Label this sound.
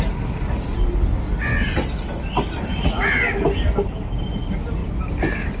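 crow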